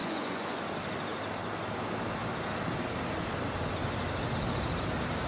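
Strong gusty wind buffeting the microphone, with a low rumble building from about a second in. Faint high chirps repeat about twice a second.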